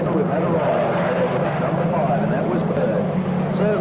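Spectators chattering over a steady low drone.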